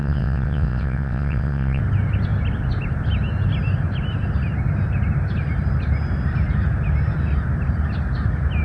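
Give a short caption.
Outdoor dawn ambience: many birds chirping and calling throughout, over a steady low rumble.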